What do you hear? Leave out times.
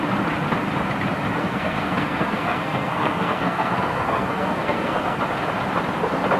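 Southern Railway Schools class 4-4-0 steam locomotive no. 925 'Cheltenham' hauling a passenger train past: steady chuffing from its three-cylinder engine mixed with the rattle of wheels on the rails.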